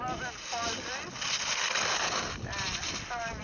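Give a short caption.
Wind buffeting the microphone, with the hiss and scrape of ski edges carving on firm snow as slalom racers pass close by. Three louder hissing passes stand out.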